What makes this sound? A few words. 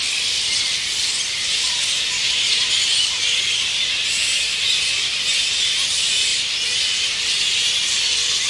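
flying fox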